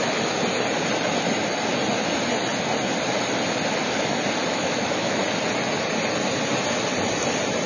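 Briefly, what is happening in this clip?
Muddy storm floodwater rushing down a street, a steady loud rushing of fast, turbulent water.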